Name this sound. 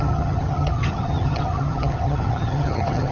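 crow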